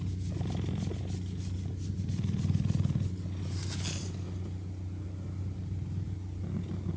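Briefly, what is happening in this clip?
Domestic cat purring steadily, a sign of a relaxed, contented cat being stroked.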